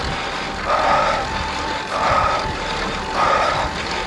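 A road cyclist's heavy, rhythmic breathing during a hard climb, one breath about every 1.2 seconds, over a steady low rumble of wind and road noise on the microphone.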